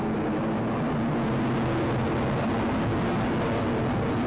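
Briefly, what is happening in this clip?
F-35 fighter jet's engine noise passing overhead, a loud steady rush with low tones underneath.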